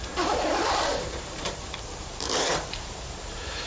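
Zipper of a hooded sweatshirt being pulled up, a short quick zip about two and a half seconds in, with a softer, longer whoosh of cloth in the first second.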